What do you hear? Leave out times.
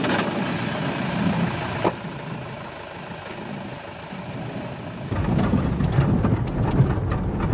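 Land Rover Freelander engine running and driving, heard from inside the car.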